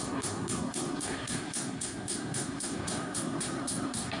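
Gas hob's spark igniter clicking about four times a second as a burner is lit, the clicks stopping near the end once the flame has caught.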